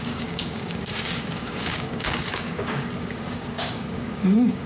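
A person chewing a mouthful of spicy seafood close to the microphone: a string of wet mouth clicks and smacks, with a short hummed "mm" about four and a half seconds in.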